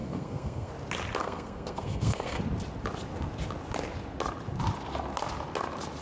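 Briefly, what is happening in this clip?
Paddleball rally.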